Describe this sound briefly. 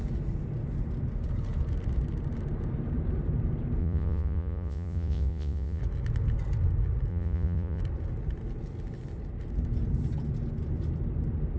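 Steady low rumble of a car's engine and tyres on the road, heard inside the cabin, swelling a little at times, with scattered light clicks.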